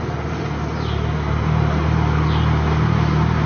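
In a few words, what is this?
vehicle engine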